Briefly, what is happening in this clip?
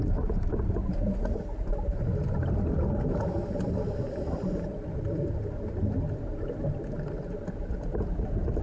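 Underwater ambience: a steady low rumble of moving water against the camera.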